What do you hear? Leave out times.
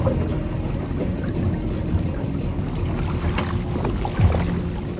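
Water washing and lapping along a Finn dinghy's hull as it sails.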